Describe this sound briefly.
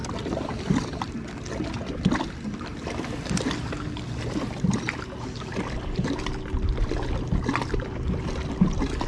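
Water lapping and slapping against the hull of a bass boat, with scattered small knocks on the deck.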